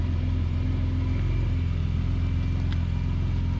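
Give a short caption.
Car engine running steadily at idle, a low steady hum.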